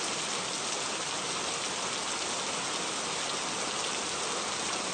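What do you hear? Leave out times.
Heavy rain falling steadily: an even, unbroken downpour that neither builds nor eases.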